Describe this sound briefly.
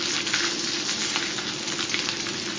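Potato croquettes frying in a pan of hot cooking oil, a steady sizzle and crackle of bubbling oil. A few sharp clicks come as a metal fork moves them against the pan.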